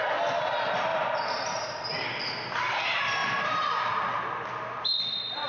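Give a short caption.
Basketball game in a large gym: a ball bouncing on the hardwood floor amid voices calling out.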